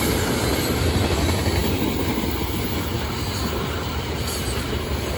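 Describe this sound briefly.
Freight train cars, covered hoppers and tank cars, rolling past close by: a steady rumble of steel wheels on rail.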